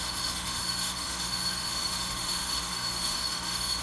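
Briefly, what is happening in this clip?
2012 Goodman heat pump outdoor unit running in defrost mode.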